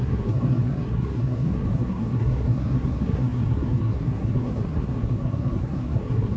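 Steady low rumbling hum with a faint high steady tone above it, unbroken throughout.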